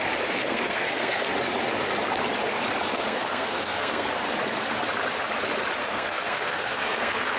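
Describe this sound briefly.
Shallow stream running over stones and leaf litter: a steady rush of water.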